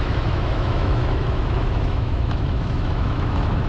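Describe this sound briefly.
Road traffic: a steady rumble of passing vehicles.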